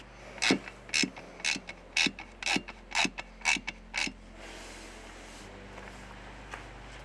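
Socket ratchet wrench tightening the nut on a post hole digger's pivot bolt: a short burst of ratchet clicks on each back-swing, about two a second, stopping about four and a half seconds in.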